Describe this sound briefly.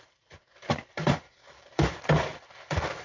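A black spatula scraping and knocking against a skillet as ground meat and vegetables are tossed and mixed: a series of short, separate strokes with quiet gaps between them.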